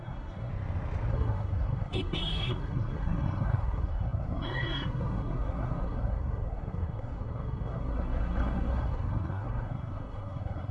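Motorcycle engine running at low speed, with road and wind noise, as it edges through slow traffic. Two short vehicle horn toots sound, one about two seconds in and one about four and a half seconds in.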